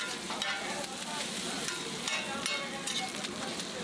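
Egg noodles and shredded vegetables sizzling in oil on a large flat steel pan, with a metal spatula repeatedly scraping and tapping the pan as they are stirred.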